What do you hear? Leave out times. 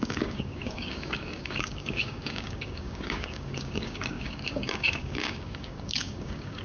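Mouth sounds of someone eating fried chicken by hand: chewing and biting soft meat pulled from the bone, with many short clicks and smacks.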